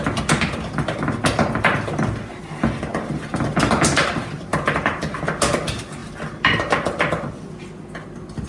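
Wooden spoon beating cake mixture in a ceramic mixing bowl: irregular scrapes and knocks of the spoon against the bowl as beaten egg is mixed in a little at a time.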